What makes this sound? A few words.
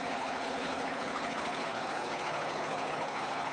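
motorcycle engine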